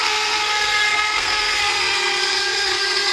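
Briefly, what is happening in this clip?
Dremel rotary tool running at a steady high-pitched whine as it trims a corner of the radio cut-out in the dash. Its pitch dips briefly a few times as the bit bites into the material.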